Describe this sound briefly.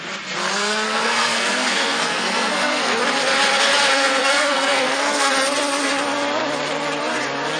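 Several autocross touring-class cars racing on a dirt track, their engines revving up and down through gear changes.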